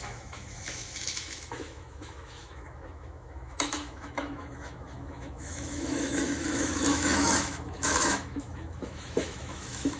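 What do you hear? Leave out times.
Masking tape and paper being peeled off a freshly painted motorcycle fender.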